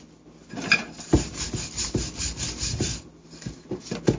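Wooden rolling pin rolled back and forth over a stuffed paratha on a rolling board: a run of rubbing strokes with light wooden knocks, about three a second, then a few softer taps near the end.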